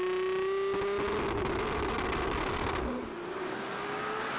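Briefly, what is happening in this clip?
Twin-turbo V6 of a heavily modified Nissan R35 GT-R revving and accelerating hard, its pitch climbing again and again as it pulls up through the gears.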